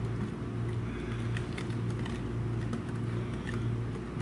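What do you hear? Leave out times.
Wire whisk beating pumpkin pie filling in a glass mixing bowl, with irregular light clicks and ticks as the wires hit the glass. A steady low hum runs underneath.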